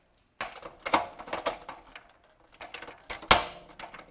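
Plastic clicks and knocks of an LED tube being pushed up into a fluorescent fixture's end sockets and twisted into place, with a sharp knock about three seconds in and another near the end.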